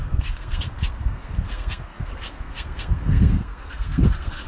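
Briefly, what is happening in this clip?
Scuffs, scrapes and small knocks of a climber's shoes and hands on the rock, over a fluctuating low rumble that swells in places.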